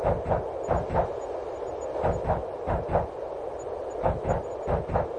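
Train wheels running over rail joints: paired clacks, about a third of a second apart, repeating in a steady clickety-clack over a continuous running rumble.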